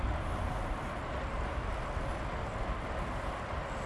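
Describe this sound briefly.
Road traffic from passing cars with wind noise from a moving bicycle.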